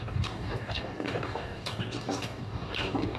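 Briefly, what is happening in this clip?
A person chewing and eating chicken rendang with their fingers: soft, scattered wet clicks and smacks of chewing.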